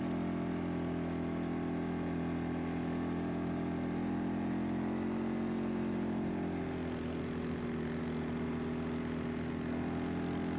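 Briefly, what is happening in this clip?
ATV engine running while riding along at a steady cruising speed.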